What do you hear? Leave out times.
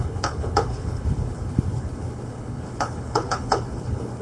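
DeWalt D28710 14-inch abrasive chop saw grinding through 1/8-inch-wall, 3-inch square steel tubing, with a loud steady grind and wavering whine.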